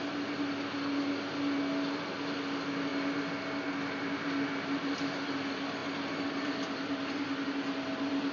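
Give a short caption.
Boeing 737-700's CFM56-7B turbofan engines at takeoff thrust as the airliner accelerates down the runway.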